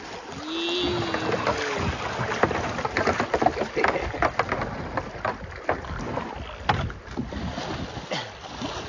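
Fast, shallow creek water rushing past a tandem canoe, with paddle blades splashing in irregular strokes. About a second in, there is a brief pitched voice sound.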